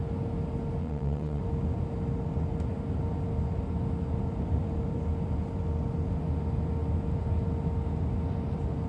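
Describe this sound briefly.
Steady cabin noise inside an Airbus A319-112: the even rush of its CFM56 engines and airflow, with a constant hum running through it.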